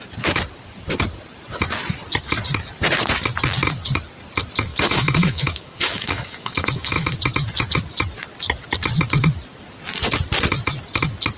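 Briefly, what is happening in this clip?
Typing on a smartphone's on-screen keyboard: faint, quick taps in irregular bursts separated by short pauses.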